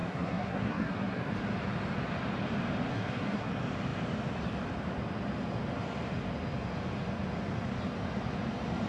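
Distant, steady rumble of the Antonov An-124-100's four Progress D-18T turbofan engines running on the runway at the start of its take-off.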